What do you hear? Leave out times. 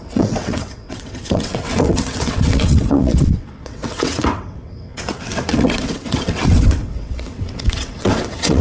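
Plastic packaging and tissue paper crinkling and rustling in irregular bursts, with a few knocks, as wrapped knitwear packages are handled and gift boxes opened.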